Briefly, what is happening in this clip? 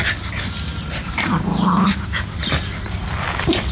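Schnauzer puppies at play, giving about four short low growls amid scattered clicks and rustles.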